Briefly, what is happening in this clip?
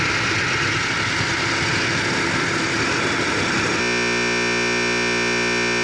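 Racing kart engine running with heavy wind and road noise, the kart slowing down.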